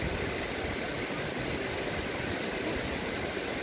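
Steady rushing of a shallow mountain stream over rocks.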